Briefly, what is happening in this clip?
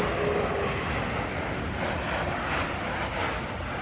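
Airplane engine noise from aircraft flying at an airshow.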